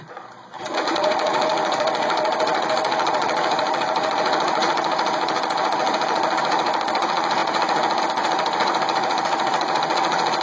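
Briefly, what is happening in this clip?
Pfaff 297-1 embroidery sewing machine stitching a decorative pattern.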